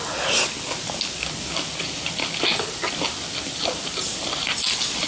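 A person chewing food close to the microphone, with a few faint sharp crunches and mouth clicks; the sharpest comes about four and a half seconds in.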